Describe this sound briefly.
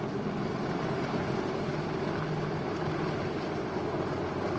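CH-53E Super Stallion heavy-lift helicopter's rotors and turbine engines running.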